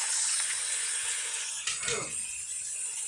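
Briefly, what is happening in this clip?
Bathroom sink faucet running steadily, its stream splashing over a hand and a small plastic toy car held under it in the basin.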